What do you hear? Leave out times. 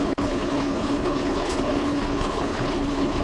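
Passenger train heard from inside the carriage as it rolls slowly along a station platform, a steady running rumble with humming tones.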